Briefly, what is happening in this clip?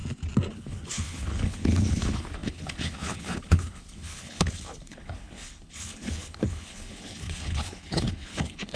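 Hands fitting a cabin air filter and its plastic housing cover under a Mercedes-Benz SLK's dashboard: irregular clicks, knocks and scrapes of plastic parts, with rustling handling noise.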